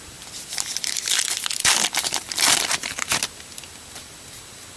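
A baseball card pack's wrapper being torn open and crinkled: a run of crackles with two loudest rips in the middle, stopping about three and a half seconds in.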